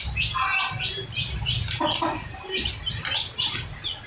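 Small birds chirping in quick, short, repeated high notes. Two brief knocks about two seconds in.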